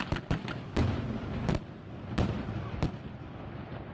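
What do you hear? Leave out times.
Fireworks: aerial shells and rockets going off in a rapid, irregular barrage of loud bangs over a steady crackling rumble.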